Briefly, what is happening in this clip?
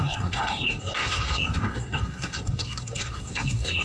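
Chickens clucking.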